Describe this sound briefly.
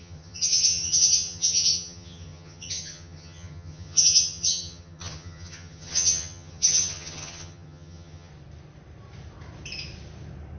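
Caged lovebirds giving short, shrill chirps in scattered clusters.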